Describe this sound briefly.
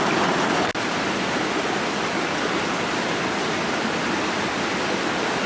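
Steady rushing outdoor noise with no bird calls, in the manner of running water or wind.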